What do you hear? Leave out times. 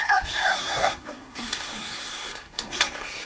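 Young puppy whimpering.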